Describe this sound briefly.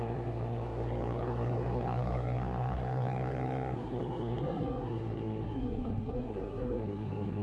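Motorcycle engine running at a steady cruise, heard on board the bike. The note holds nearly one pitch and rises slowly.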